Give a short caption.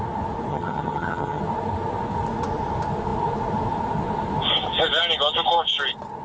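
Police patrol car driving, its engine and road noise heard from inside the cabin as a steady rumble, with muffled, indistinct speech coming and going over it.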